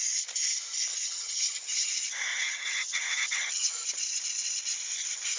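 Can of compressed air spraying through its straw nozzle into an AR-15 lower receiver, blowing out leftover water and Ballistol mix to dry it. A continuous loud hiss, its tone fuller for about a second midway.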